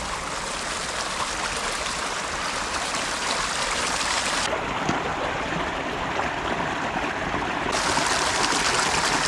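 A small stream trickling steadily over stones, with water bottles being dipped into it to fill.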